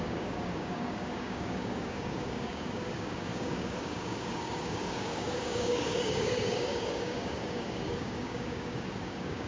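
Alstom X'trapolis electric multiple unit moving along the platform close by: a steady rumble of wheels and running gear. About four and a half to six and a half seconds in comes the loudest moment, a high whine that falls in pitch.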